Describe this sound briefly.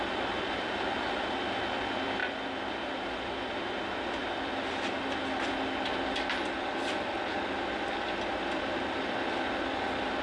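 Steady machine whirring with a faint high tone running through it, and occasional light clicks and taps of tools against metal.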